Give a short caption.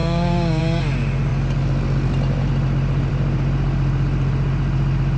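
Chainsaw cutting wood, its engine speed rising and falling under load, over the steady idle of a crawler dozer's engine heard from its cab.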